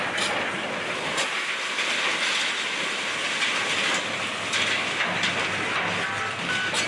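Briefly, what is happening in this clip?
Excavator demolishing a building: the machine runs steadily under continuous crunching, scraping and rattling of debris.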